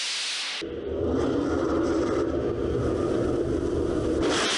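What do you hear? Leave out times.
DHX-400 'Nimbus' hybrid rocket motor firing: a loud, steady jet hiss.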